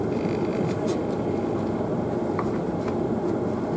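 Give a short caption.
Downy woodpecker's bill pecking at a suet cake in a wire cage feeder: a few faint, scattered ticks over a steady low background noise.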